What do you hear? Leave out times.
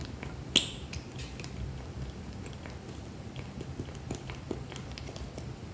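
A few sharp plastic clicks from handling a cosmetics tube.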